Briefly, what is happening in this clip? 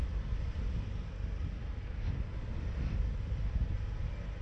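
Street traffic going by on a city street: a steady low rumble of passing vehicles, with a few sharp knocks.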